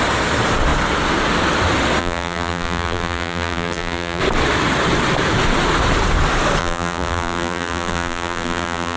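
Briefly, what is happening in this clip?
Mountain river rushing over rocks in shallow rapids, a steady even hiss.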